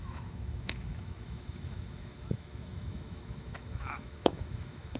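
Easton ASP100 softball bat striking a pitched softball: one sharp, loud crack about four and a half seconds in, with a weaker sharp knock about a second in.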